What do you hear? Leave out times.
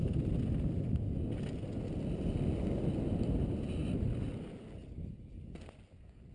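Wind rushing over a helmet-mounted camera's microphone and tyres rolling on a dirt trail during a fast downhill mountain-bike descent, the rush swelling and easing with speed.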